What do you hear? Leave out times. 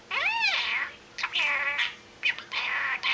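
Pet budgerigar chattering: a fast run of warbles, chirps, clicks and whistled pitch glides. Mixed in are talking-budgie mimicked words in a tiny buzzy voice, which the owner hears as "okay", "come here" and "pick me up, me up, me up".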